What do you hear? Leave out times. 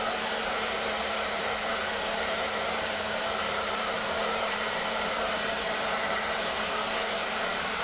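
Hand-held hair dryer with a diffuser attachment blowing steadily, a constant hum under the rush of air.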